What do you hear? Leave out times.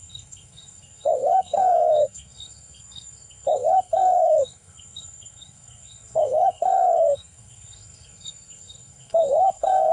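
Spotted dove cooing.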